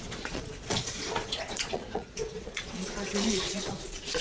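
Eating by hand: fingers mixing curry and rice on a steel plate, wet and sticky, with a few sharp clicks. A voice murmurs faintly in the background around the middle.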